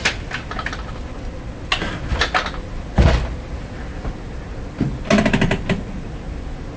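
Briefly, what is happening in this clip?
Scattered clicks and knocks of handling on a workbench as the camera is moved and repositioned.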